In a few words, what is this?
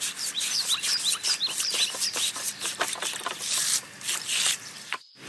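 water, birds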